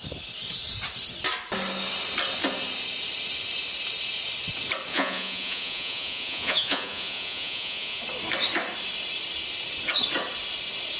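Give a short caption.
Compressed air blasting from a blow gun down inside a heated cast iron valve sleeve: a loud steady hiss with a faint steady tone. The air cools the sleeve so it shrinks for pressing out.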